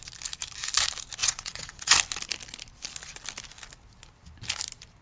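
A foil trading-card pack wrapper being torn open and crinkled by hand. It makes a run of crackling and ripping, loudest about two seconds in, with one last crinkle near the end.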